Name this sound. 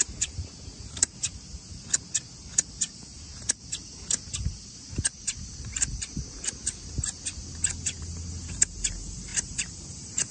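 lawn shears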